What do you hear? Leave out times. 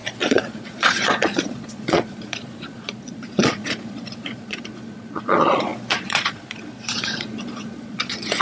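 Paper and twine being handled close up on a tabletop: irregular rustling, crinkling and light taps and scrapes as the twine is wrapped around the designer paper and taped down on the back.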